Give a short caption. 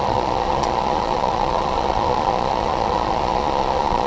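Steady mechanical whir, fan-like, with a faint steady hum underneath.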